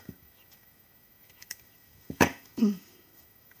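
Steel scissors handled on a cloth-covered table: a few light clicks, then one sharp click about two and a half seconds in.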